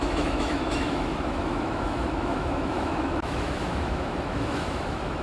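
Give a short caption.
Interurban tram running along street track, heard from the driver's cab: a steady hum and rumble of motors and wheels on rail.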